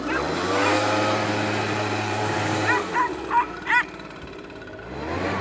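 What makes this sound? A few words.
leaf blower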